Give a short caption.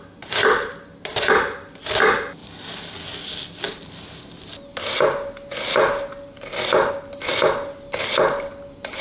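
Knife chopping food on a cutting board.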